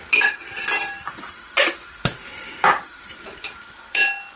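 Metal teaspoon clinking against a glass bowl while spooning out dry seasoning: five separate sharp clinks spread over about four seconds, the loudest near the end ringing briefly.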